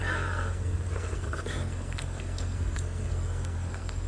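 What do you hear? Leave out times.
Eating noises: chewing and lip-smacking, with scattered small clicks of a knife and fingers handling grilled fish, over a steady high-pitched whine.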